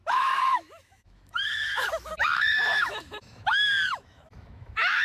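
Young women shrieking playfully: about five loud, high-pitched screams, each rising and falling in pitch and lasting half a second to a second.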